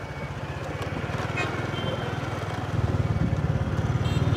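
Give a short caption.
Road traffic going by.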